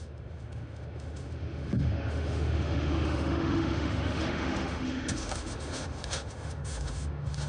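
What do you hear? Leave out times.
A large sheet of cardboard handled on a canvas tent: it scrapes and slides over the fabric.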